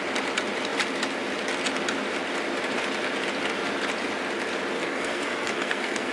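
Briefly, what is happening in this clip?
HO-scale model trains running on the layout's track: a steady hum from the small electric locomotive motors, with many small clicks of wheels over rail joints.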